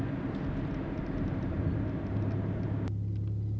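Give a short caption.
Car engine and road rumble heard from inside a moving car. It changes abruptly in level and tone several times.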